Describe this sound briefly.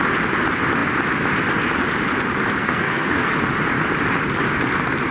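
Sustained, steady applause from a large audience.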